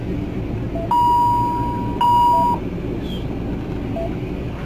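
Philips HeartStart MRx monitor-defibrillator beeping: a long steady high tone about half a second in, then a shorter one right after it. Short lower heartbeat beeps sound about every one and a half seconds, about 40 a minute, the slow rate of a patient with bradycardia.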